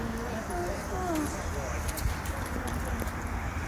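Onlookers' voices talking quietly over a steady low rumble, with a few faint clicks about halfway through.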